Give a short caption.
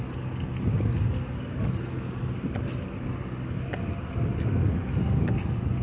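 Steady low motor-vehicle rumble with a constant hum, on a city street, with a few short noisy swells.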